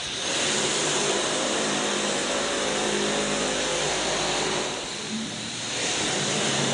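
Construction work machinery running with a steady mechanical drone. It comes in two long stretches with a brief dip about five seconds in.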